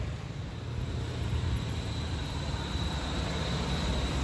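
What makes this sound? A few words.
truck engine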